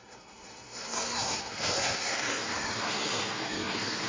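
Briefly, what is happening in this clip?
A heavy truck passing by on the road.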